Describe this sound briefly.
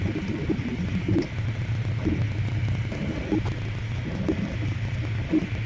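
Prusa Mini 3D printer running a print: its stepper motors sing in short, shifting tones as the print head and bed move, over a steady whir.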